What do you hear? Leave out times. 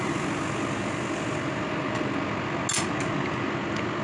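Kitchen utensils clicking sharply against a nonstick egg pan and a glass dish as fried patties are moved.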